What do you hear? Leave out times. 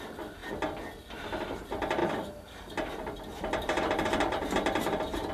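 Small green propane cylinder being screwed onto a griddle's regulator.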